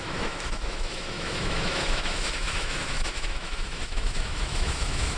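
Case IH Magnum tractor pulling a stalk shredder through dry corn stalks: a steady rushing noise, mixed with wind on the microphone.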